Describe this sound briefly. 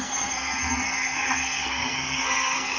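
Shapeoko 3 CNC router's compact trim-router spindle running steadily at speed as a small bit carves a relief into a wood board.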